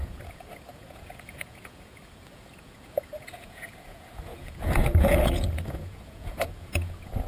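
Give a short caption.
Muffled underwater sound heard through a submerged camera in a swimming pool: water moving and scattered knocks against the camera.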